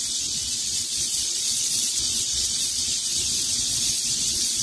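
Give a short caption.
Steady, high-pitched chorus of summer insects buzzing without a break, with low rumbling wind on the microphone beneath it.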